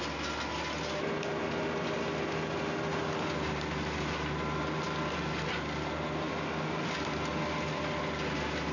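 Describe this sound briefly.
Baumalight MP348 PTO forestry mulcher on a TYM T25 compact diesel tractor, running steadily with a continuous drone while the rotor shreds brush and leaf litter, punctuated by scattered sharp cracks and snaps as branches are chewed up.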